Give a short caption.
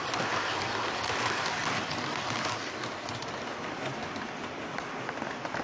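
Hornby 00 gauge model train, a Battle of Britain class locomotive with six coaches, running on the layout's track with a dense rattling clatter of wheels over the rails.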